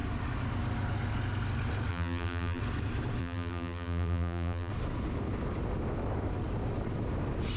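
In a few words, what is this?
train horn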